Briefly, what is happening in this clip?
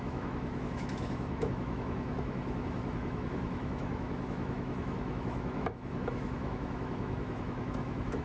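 Butcher's cleaver chopping chicken on a thick wooden chopping block.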